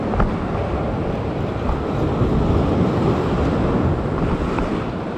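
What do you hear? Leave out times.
Surf washing and breaking over a sandstone rock ledge, with wind buffeting the microphone.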